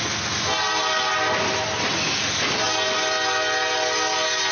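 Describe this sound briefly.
Freight locomotive air horn sounding the long-long-short-long crossing signal, each blast a steady chord, over the drone of the diesel locomotives and the clatter of loaded hopper cars rolling past.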